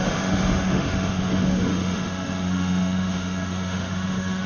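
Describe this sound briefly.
Kubota DC-70 PLUS rice combine harvester running while it harvests: a steady diesel engine drone under the rush and clatter of its cutting and threshing machinery.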